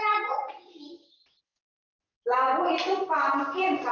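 Children's voices talking over a video call, dropping to dead silence for about a second in the middle before talk resumes.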